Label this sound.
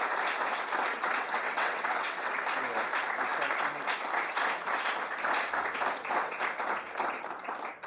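applause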